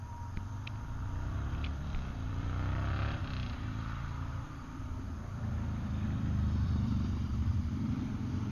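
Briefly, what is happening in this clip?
Steady low rumble of outdoor road traffic.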